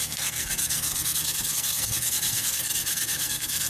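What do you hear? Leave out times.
Peeled nagaimo (Chinese yam) rubbed quickly up and down a flat metal hand grater.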